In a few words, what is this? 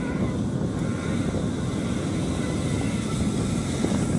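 zip line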